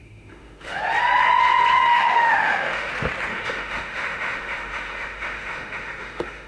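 Audience applauding and cheering: about half a second in, clapping breaks out with loud held whoops lasting a couple of seconds, then the clapping gradually fades away.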